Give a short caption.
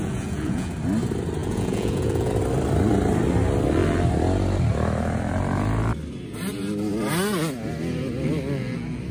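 Motocross bike engines revving up and down as the bikes accelerate and shift around a dirt track.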